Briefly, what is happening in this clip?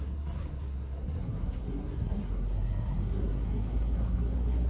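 Alexander Dennis Enviro500MMC double-decker bus heard from inside the lower deck as it pulls away and accelerates.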